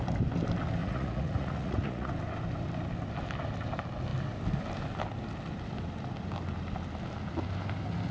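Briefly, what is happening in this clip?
A 2010 Chevrolet Silverado 2500HD's 6.0-litre V8 gas engine running as the pickup drives over loose gravel, with a steady low engine note and a scatter of small crunches and clicks from the tyres.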